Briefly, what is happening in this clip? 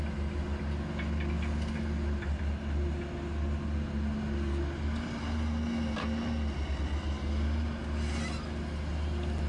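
Doosan DX140W wheeled excavator's diesel engine running under hydraulic load, its pitch rising and falling as the boom and bucket dig, with a few sharp knocks scattered through.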